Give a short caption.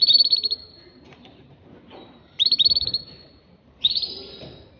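Domestic canary singing.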